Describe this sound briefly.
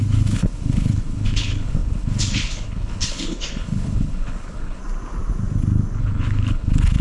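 F2 Savannah cat purring steadily in repeated in-and-out phrases while being scratched under the chin, close to the microphone.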